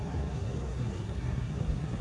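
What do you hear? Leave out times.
Steady low rumble of a diesel passenger train approaching from a distance along the line.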